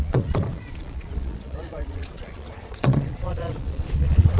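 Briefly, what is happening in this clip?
Wind rumbling and buffeting on the microphone out on open water, with faint voices in the background.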